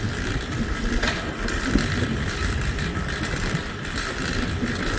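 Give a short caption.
Bicycle riding along rough pavement: a steady rush of tyre rolling noise and wind on the microphone.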